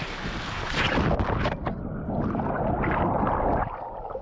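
A big splash about a second in as someone plunges into a swimming pool, followed by muffled churning and gurgling of the water around the microphone, which falls away shortly before the end.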